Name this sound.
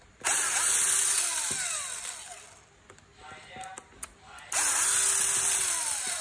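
electric screwdriver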